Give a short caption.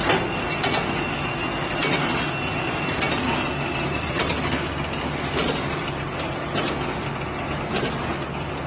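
XY GU 388 automatic facial-tissue cube-box packing machine running.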